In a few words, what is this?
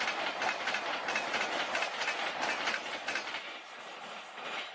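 train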